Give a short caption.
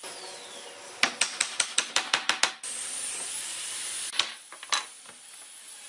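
Hammer blows on pine table legs as they are knocked down into the corners of a wooden frame.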